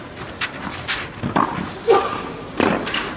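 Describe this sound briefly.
Tennis rally.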